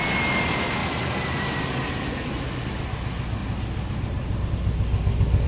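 A 1997 pickup's V8 idling roughly with a misfire: a dead cylinder, which the mechanic traces to the number two injector pulsing but not delivering fuel. Hiss and a faint whine give way to low, uneven exhaust pulses that grow louder near the end.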